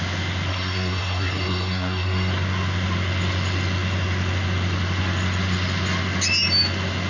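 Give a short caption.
Self-propelled Dewulf RA 3060 potato harvester at work, its diesel engine running steadily under load with a constant low drone.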